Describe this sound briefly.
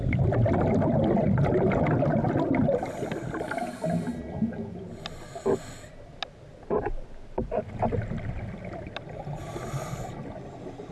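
Scuba diver breathing through a regulator underwater.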